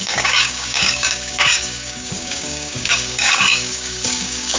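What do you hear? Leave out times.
Peeled field beans (birde) frying in hot oil in a stainless-steel kadhai, sizzling steadily while a steel spoon stirs them, with frequent clicks and scrapes of metal on the pan.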